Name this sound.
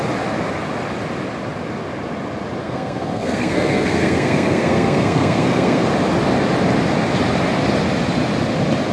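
ocean surf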